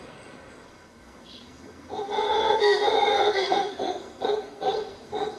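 Mantled howler monkey calling: a long gruff howl starting about two seconds in, followed by a string of shorter grunting calls.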